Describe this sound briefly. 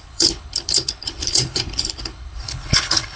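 A stack of paper dollar bills being handled and shuffled: crisp crinkles and sharp snaps in irregular clusters.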